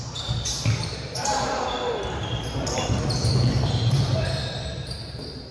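Basketball players' sneakers squeaking repeatedly on a hardwood gym floor, with a basketball bouncing, during live play.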